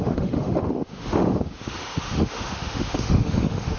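Wind buffeting a handheld camera's microphone, a loud, uneven rumble that comes and goes in gusts.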